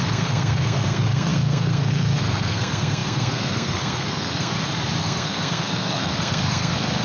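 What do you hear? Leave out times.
Steady outdoor rushing noise with a few faint voices.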